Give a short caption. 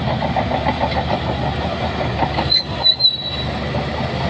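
SHANTUI crawler bulldozer working: its diesel engine runs steadily under a continuous rapid clatter of the steel tracks.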